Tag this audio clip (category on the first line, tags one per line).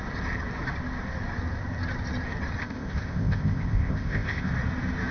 Soundscapes > Nature
artistic-intervention
raspberry-pi
phenological-recording
weather-data
nature
field-recording
sound-installation
natural-soundscape
Dendrophone
alice-holt-forest
modified-soundscape
data-to-sound
soundscape